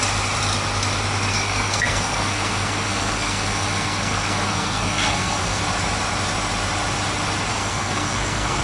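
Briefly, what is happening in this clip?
Wood lathe running with a steady hum while the spinning wooden spindle is worked by hand, giving a loud rasping hiss in about four passes with short breaks.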